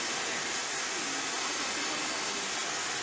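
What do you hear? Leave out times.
Oxy-fuel gas welding torch burning against a steel plate: a steady hissing rush of flame and gas.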